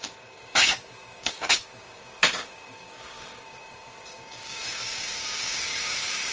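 Several sharp knocks and pops as the HHO torch is put out, the loudest about half a second in. Then a steady hiss starts about four and a half seconds in and holds.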